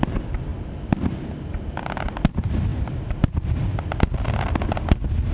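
Aerial firework shells bursting in quick, irregular succession: sharp bangs about every half second over a continuous low rumble. Stretches of crackling come about two seconds in and again just past four seconds.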